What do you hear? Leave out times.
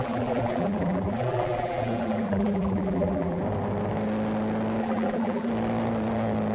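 Benelli TNT 125's single-cylinder four-stroke engine heard on board while riding, holding a steady note at cruising speed.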